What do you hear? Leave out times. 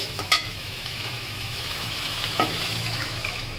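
Metal spatula scraping and stirring prawn masala in a metal wok over frying sizzle, in quick repeated strokes.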